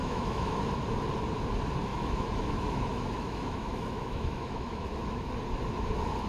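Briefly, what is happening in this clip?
Wind buffeting the microphone: a steady low rumbling noise with no distinct events.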